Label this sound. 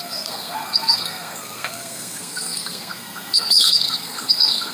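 rooster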